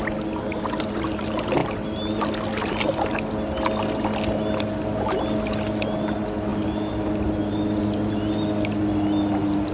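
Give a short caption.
Boat engine idling, a steady low hum.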